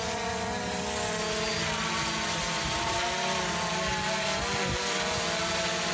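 DJI Phantom 2 quadcopter in flight, its motors and propellers running with a steady whine made of several pitches that waver as the motors adjust. It grows a little louder in the second half as the drone comes lower and nearer.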